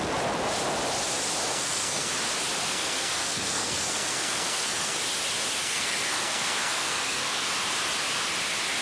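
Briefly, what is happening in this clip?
Loud, steady rush of freefall wind over the skydiving camera's microphone.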